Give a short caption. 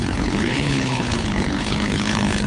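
Road and wind noise from inside a moving truck cab, with the engines of the truck and a Honda XR400 dirt bike running alongside.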